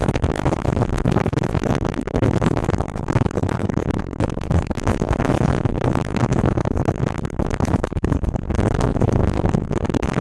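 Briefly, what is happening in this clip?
Riding noise from a moving motorcycle: wind buffeting the camera microphone over the running engine. It is loud and steady.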